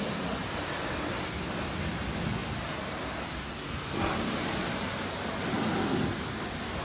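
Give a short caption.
Pressure-washer jet spraying hard onto a car wheel, tyre and wet pavement, rinsing off wheel cleaner: a loud, steady hiss of spray that swells briefly several times as the jet strikes different surfaces.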